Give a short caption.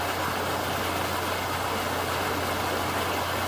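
Steady low machinery hum under a constant rush of flowing water, the otter pool's water circulation running, unchanging throughout.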